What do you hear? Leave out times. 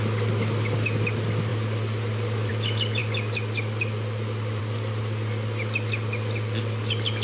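Ospreys at the nest calling: several quick runs of short, high chirps, over a steady low hum.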